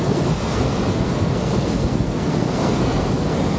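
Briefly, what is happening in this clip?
Breaking surf and foaming whitewater washing close by, with strong wind rumbling on the microphone.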